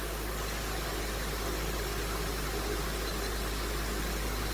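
A 1960s Emerson Electric 20-inch box fan with a PSC motor running steadily on high speed: an even rush of moving air over a low, constant hum, pretty quiet running.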